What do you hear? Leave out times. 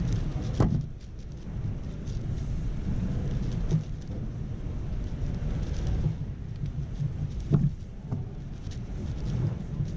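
MoYu AoShi WR M 6x6 speed cube being turned fast in the hands: a dense run of small plastic clicks and rattles over a steady low hall rumble.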